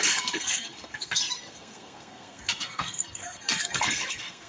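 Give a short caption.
Pakistan Railways passenger coaches rolling slowly past, their wheels clicking and clanking over rail joints in uneven clusters, with metallic clinks from the couplings and bogies.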